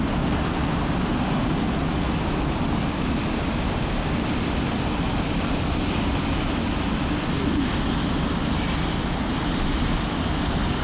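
Steady outdoor background noise: a low rumble with an even hiss over it, with no single event standing out.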